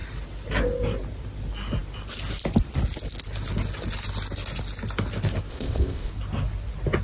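Small bell on a cat teaser wand toy jingling and rattling for a few seconds in the middle as kittens paw at it, with light scattered ticks and taps before and after.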